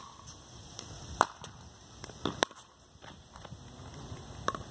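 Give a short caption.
Pickleball rally: about six sharp, irregularly spaced pocks of paddles striking the plastic ball and the ball bouncing on the concrete court.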